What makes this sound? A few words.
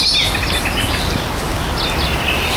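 bird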